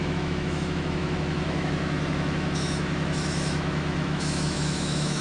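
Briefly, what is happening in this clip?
Nissan 350Z's 3.5-litre V6 idling steadily with the A/C running while it is recharged with R134a, its pitch dipping and recovering several times.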